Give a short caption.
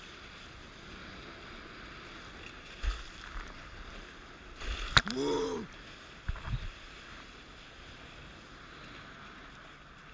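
Wind and water rushing past a Dart 18 catamaran under sail in choppy sea.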